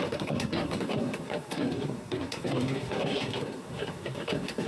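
High-lift jack (Jack-All) being pumped by its handle, its climbing mechanism clicking and clacking at each stroke as it ratchets up under the weight of a wooden barn wall. A rapid, irregular run of clicks and knocks, several a second.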